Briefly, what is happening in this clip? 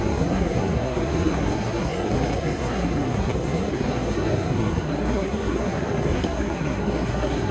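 Railway platform ambience beside a standing passenger train.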